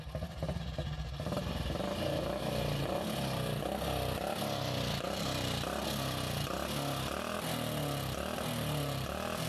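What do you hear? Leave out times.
Jawa 350 OHV single-cylinder four-stroke motorcycle engine running as the bike is ridden up close under throttle.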